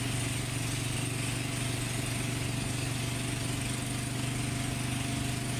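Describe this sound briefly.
A small wooden boat's motor running steadily, holding an even pitch throughout.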